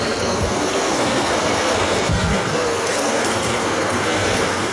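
Surf washing on the shore, a steady rushing with wind on the microphone; a brief low thump a little over two seconds in.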